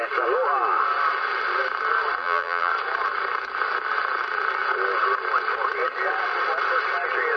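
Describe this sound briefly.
Distant stations' voices received on a Uniden Bearcat 980SSB CB radio tuned to channel 38 lower sideband (27.385 MHz), coming through its speaker thin and band-limited, with several voices overlapping over steady static.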